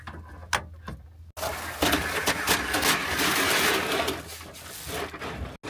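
Pleated fabric windshield night shade being pulled up along its side tracks: a rustling, sliding noise lasting about three seconds, preceded by a couple of light clicks.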